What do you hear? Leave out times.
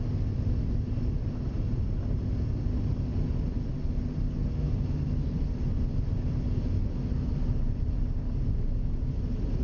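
Cabin noise inside an Airbus A350 airliner taxiing on the ground: a steady, loud low rumble with a constant low hum.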